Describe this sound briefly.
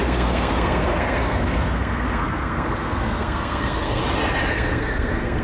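Road traffic on a multi-lane city street: vehicles pass in slow waves.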